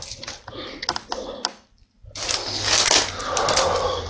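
Scattered sharp clicks and crunches of debris and broken wall material being stepped on and brushed past. After a brief gap there is denser rustling, with one louder crack about three seconds in.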